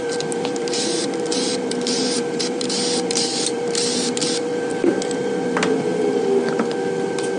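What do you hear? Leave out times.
Hand work on the front of a bare LS V8 engine block as the oil pump is fitted and its bolts are run in: scattered light metal clicks and handling rustles.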